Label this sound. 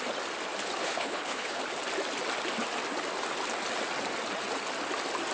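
river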